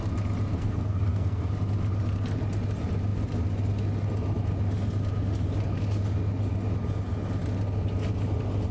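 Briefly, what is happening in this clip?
A TU7 narrow-gauge diesel locomotive's V12 diesel engine running steadily with a deep, even drone, heard inside the cab while the train is moving.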